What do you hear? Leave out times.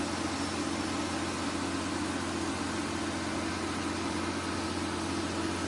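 Disc wood chipper with a forced feed running steadily under load: a constant low machine hum with an even rushing noise over it, without separate knocks or bangs.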